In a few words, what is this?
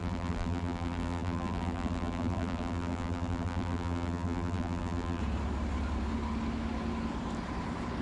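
fire engine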